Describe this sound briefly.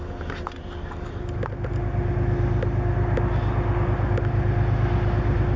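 Metro-North GE Genesis diesel locomotive hauling a passenger train towards the listener, its engine a steady low drone over the rumble of the train.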